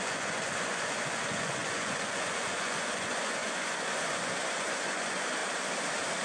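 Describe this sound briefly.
Mountain stream rushing white down a channel in smooth rock slabs.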